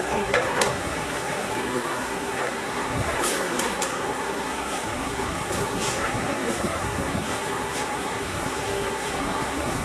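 Steady machinery hum with a faint constant tone. A few light metallic clicks and knocks come through as a round bar is handled in a three-jaw lathe chuck.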